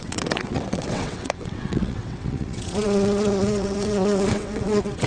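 A bumblebee buzzing close to the microphone: a steady hum that starts about halfway through and lasts about two seconds. A few sharp clicks come before it.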